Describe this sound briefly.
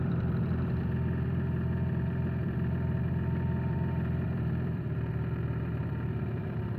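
Tractor diesel engine running steadily, powering the hydraulic tipper that raises the trailer to dump its load of soil.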